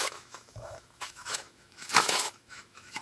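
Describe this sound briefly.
Cardstock gift box being handled.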